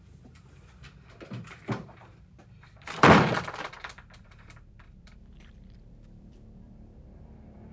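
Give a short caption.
A series of thuds and knocks in a small room.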